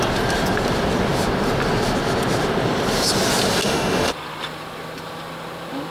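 Car driving, a steady rush of road and engine noise with one sharp knock about four seconds in. It then cuts off abruptly to a much quieter steady low hum.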